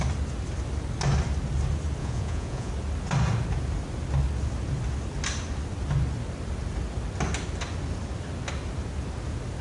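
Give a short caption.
Irregular light clicks and taps of plastic and metal parts and tools being handled while a CRT computer monitor is taken apart.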